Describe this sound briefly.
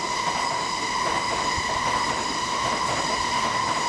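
E231 series electric train accelerating away from a platform.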